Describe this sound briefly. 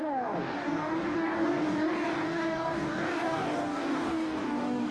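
A pack of modified sedan race cars on a dirt speedway, several engines revving up and down over one another as they go through the turns.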